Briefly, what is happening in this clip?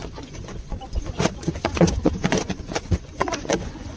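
The plastic engine cover of a Stihl FS 260 brushcutter knocking and clicking against the engine as it is fitted back on by hand: an irregular string of sharp clicks and knocks.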